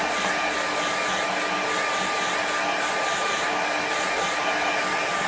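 Handheld hair dryer blowing steadily, drying wet watercolour paint: a constant rush of air with a steady high whine from its motor.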